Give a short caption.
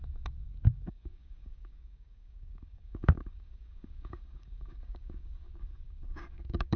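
Suzuki Jimny driving slowly on a rough dirt road, heard from inside the cabin: a steady low rumble with scattered sharp knocks and rattles as it goes over the bumps.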